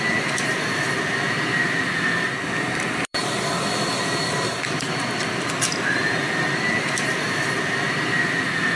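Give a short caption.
A steady whirring noise with a faint high whine and a few light ticks.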